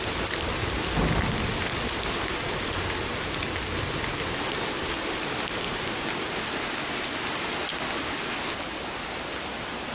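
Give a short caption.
Pig intestines sizzling on a hot stone slab over a wood fire: a steady hiss with scattered small pops and crackles.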